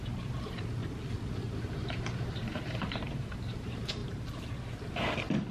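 Close-miked chewing of fried fast food: scattered soft crunches and wet mouth clicks, with a sharper smack near the end.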